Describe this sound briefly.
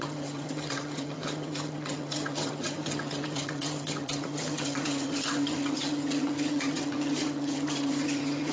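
Baby cradle frame parts, plastic joints and metal tubes, clicking and knocking as they are handled and fitted together, in scattered clusters over a steady low hum.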